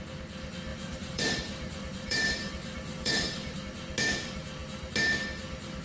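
Hand hammer striking a glowing-hot damascus steel bar of 1075 and 15N20 on the anvil: five ringing blows about a second apart, then a lighter one near the end, over a steady hum.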